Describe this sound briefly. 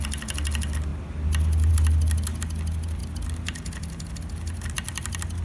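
Mechanical keyboard switch, a Zealio V1 stem in a Red Panda housing, pressed rapidly over and over.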